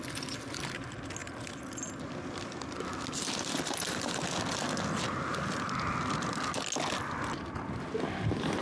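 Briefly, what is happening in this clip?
Plastic trash bag crinkling and rustling while broken green glass bottle pieces are picked up and dropped into it.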